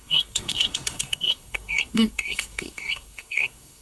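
Small birds chirping, faint: short repeated chirps, several a second. A brief low sound comes about two seconds in.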